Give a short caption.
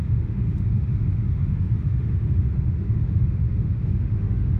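Steady low rumble of engine and airflow noise inside the cabin of a Boeing 777-200ER on final approach with flaps extended.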